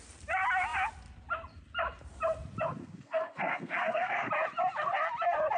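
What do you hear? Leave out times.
A pack of beagles baying while running a rabbit's track: short, repeated yelping calls from several hounds that come thicker and overlap as they go.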